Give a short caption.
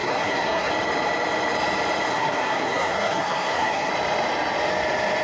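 Radio-controlled scale model truck driving.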